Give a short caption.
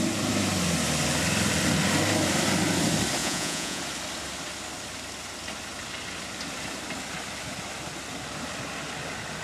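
First-generation Land Rover Discovery engine running as the 4x4 drives through deep mud and water, with the wheels churning and splashing.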